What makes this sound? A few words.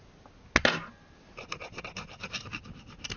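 metalworking tools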